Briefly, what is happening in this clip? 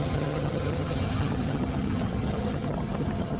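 Honda CBR600 F2's inline-four engine running under way.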